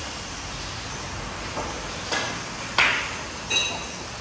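Billiard balls clicking on a three-cushion table: a faint tap a little over two seconds in, a sharp loud ball-on-ball click about three seconds in, and a lighter ringing click near the end.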